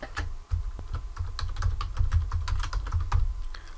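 Typing on a computer keyboard: a quick run of key clicks over a low rumble, stopping about three and a half seconds in.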